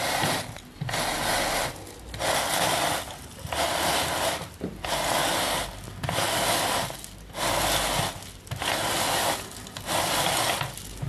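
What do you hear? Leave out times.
Hand-cranked Olds Elevator screw conveyor lifting oat flakes up its clear tube: a dry rustling and scraping of flakes against the screw and tube.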